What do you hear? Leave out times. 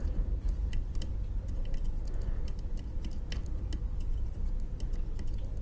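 Light, irregular metallic clicks and ticks from a pick nudging the sliders of a Fontaine five-slider lock under wire tension. The clicks are the picker's feedback as individual sliders shift toward their set depth. A steady low hum runs underneath.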